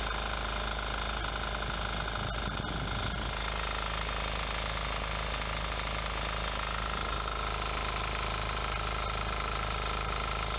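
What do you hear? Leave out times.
178F single-cylinder air-cooled diesel engine, a Yanmar clone, running steadily.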